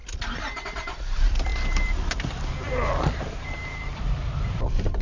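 A car engine runs with a steady low rumble while a short high warning chime beeps about four times, typical of a door left open. A few clicks and knocks come from someone climbing into the back seat.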